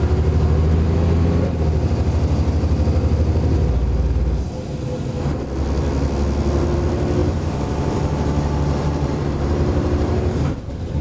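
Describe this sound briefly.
Volvo Olympian double-decker bus heard from inside the passenger saloon: its diesel engine pulls the bus along.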